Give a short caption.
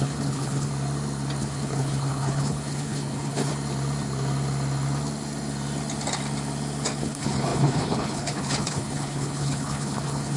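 Diesel engine of a JCB 3DX backhoe loader running steadily while its backhoe digs sand.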